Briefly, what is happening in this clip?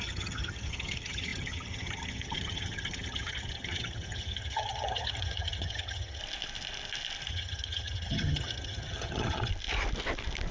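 Underwater sound through a waterproof action-camera housing: a steady faint crackling hiss, with a low rumble of moving water that grows as the diver kicks his fins.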